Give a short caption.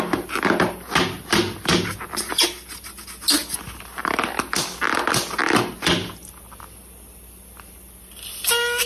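Slime being squeezed and worked by hand: two runs of sharp sticky clicks and pops.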